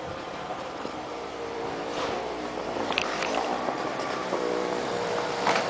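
A vehicle engine running, its pitch rising and falling from about one and a half seconds in and then holding steady. A few short scrapes are heard, the last near the end, as a snow shovel works.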